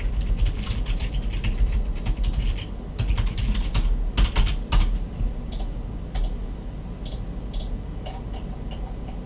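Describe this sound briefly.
A computer keyboard being typed on, faint clicking keystrokes in irregular runs with short pauses between them.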